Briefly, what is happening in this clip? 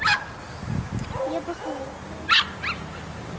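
A dog barking in short, sharp barks, about five in all.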